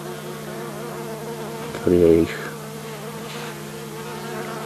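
Honeybees humming steadily, a low even buzz of a few constant tones, with a brief louder sound about two seconds in.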